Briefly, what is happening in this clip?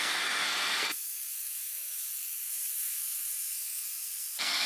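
Makita HG5012 heat gun switched on, its fan spinning up with a faint rising whine and settling into a steady hiss of blown hot air on fiberglass cloth.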